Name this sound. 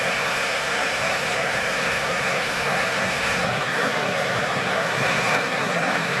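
food processor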